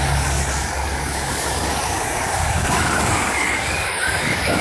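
Redcat Shredder 6S RC monster truck driving over grass, its brushless electric motor whining and its tyres running through the turf. It grows louder around three seconds in as it comes close.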